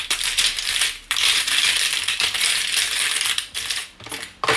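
Coffee capsules clattering and clinking as they are tipped and shuffled into a transparent capsule container. A dense run of small clicks, with a brief pause under one and a half seconds in and a few louder knocks near the end.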